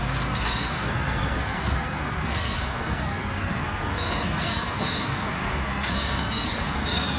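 Steady high trilling of crickets in a late-summer insect chorus over even background noise. A few short high chirps come in small groups about two and a half, four and a half and six and a half seconds in.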